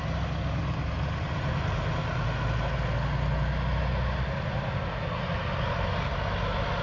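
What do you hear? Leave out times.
Diesel semi-truck engines running as the trucks pass slowly in a convoy. The low engine drone shifts in pitch as one truck gives way to the next.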